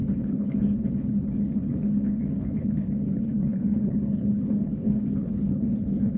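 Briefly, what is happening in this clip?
Steady running and dripping water in a stacked recirculating fish-tank system, over a constant low hum from its pump.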